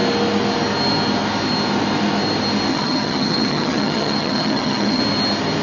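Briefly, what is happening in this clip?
Eureka NEU180B Power Speed bagless upright vacuum cleaner running steadily on carpet, with a constant high whine over its motor and suction noise. Its lower tones waver up and down as it is pushed back and forth across the pile.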